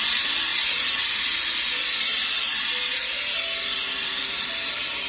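Handheld steam cleaner jetting steam at the hookah mouthpiece to clean it: a steady, loud hiss that eases a little toward the end.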